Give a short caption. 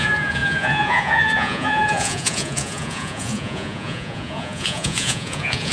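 Nylon fishing line handled near the microphone.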